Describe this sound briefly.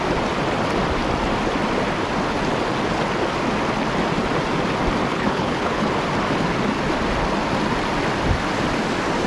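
Shallow mountain stream rushing and splashing over rocks in small riffles and cascades, a steady rush of water.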